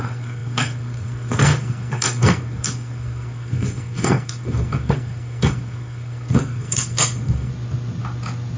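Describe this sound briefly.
Irregular light clicks and taps of a screwdriver and fingers working on an opened laptop's motherboard and plastic chassis, some sharper than others, over a faint steady low hum.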